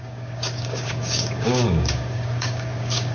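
Close-up mouth sounds of a person eating crab leg meat in butter sauce: wet smacking and sucking clicks, with a short hummed "mmm" about two seconds in. A steady low electrical hum runs underneath.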